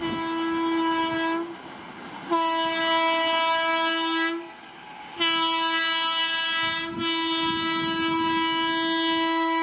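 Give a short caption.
WAP-7 electric locomotive's horn sounding on an express approaching at speed.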